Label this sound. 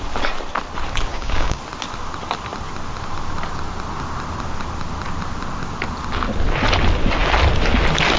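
footsteps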